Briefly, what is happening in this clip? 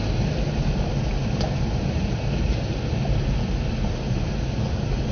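Vehicle driving slowly, heard from inside the cab: a steady low engine hum with tyre noise as it rolls over gravel and onto the wooden plank deck of a covered bridge.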